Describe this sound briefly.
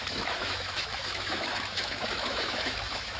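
Shallow creek water rushing and splashing through a breach in a beaver dam, with occasional splashes as sticks and leaves are pulled out of it by hand.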